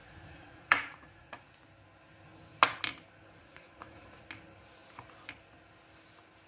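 Kitchen knife cutting a slab of dark compound chocolate on a wooden cutting board: sharp cracks and knocks as the blade goes through the chocolate and hits the board. Two loud ones come about one and three seconds in, with a few softer taps between, over a faint steady hum.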